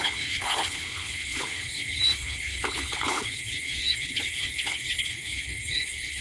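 Steady chorus of night insects, a continuous high trilling hum. Scattered short rustles in the grass come through during the first half.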